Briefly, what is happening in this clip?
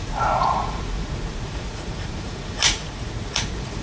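Red kitchen scissors snipping around a geoduck clam's shell: a few separate sharp clicks.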